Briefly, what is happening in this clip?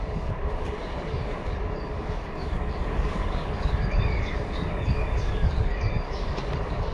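Steady low rumble of a bicycle ride, wind and rolling noise on the microphone.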